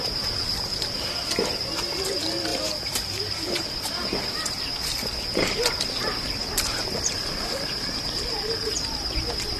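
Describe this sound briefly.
Crickets trilling steadily, one continuous high-pitched pulsing tone.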